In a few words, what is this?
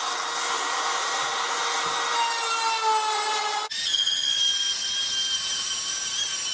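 router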